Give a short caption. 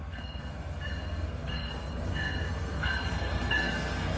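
A North Carolina Amtrak passenger train's diesel locomotive passing close by, with a steady low engine rumble.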